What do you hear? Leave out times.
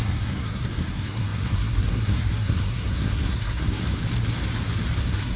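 A car driving in heavy rain.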